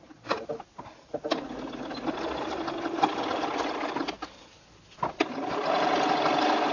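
Bernina 570 QE sewing machine stitching binding onto a quilted cushion edge, in two short runs with a pause of about a second between them, after a few clicks at the start.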